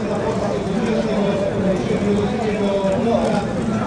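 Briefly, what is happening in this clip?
Many people talking at once.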